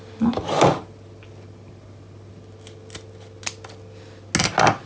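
Kitchen scissors snipping the tough stems off blanched grape leaves. There are two sharp cuts, one about a second in and one near the end, with a few light clicks of the blades in between.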